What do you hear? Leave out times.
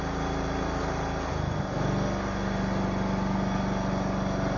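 John Deere 170 lawn tractor engine running steadily.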